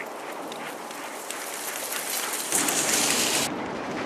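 Six-dog sled team running past on packed snow: a steady hiss of paws and sled runners on the snow, louder and brighter for about a second near the middle as the team passes close, then cut off abruptly.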